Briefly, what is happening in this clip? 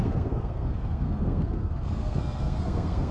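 Sur Ron X electric dirt bike ridden along a dirt singletrack, heard from a helmet camera: a loud, steady rumble of wind and tyre noise with no engine note.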